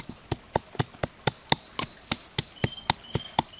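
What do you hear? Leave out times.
Wooden pestle pounding in a wooden mortar, crushing garlic and black peppercorns.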